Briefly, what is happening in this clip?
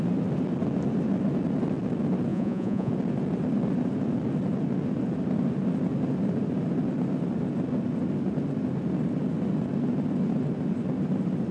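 Boeing airliner's jet engines heard from inside the cabin: a steady hum that builds a little.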